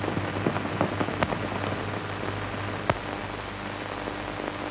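Surface noise of an old 1930s film soundtrack: a steady hiss with a low hum and a few scattered crackles and clicks.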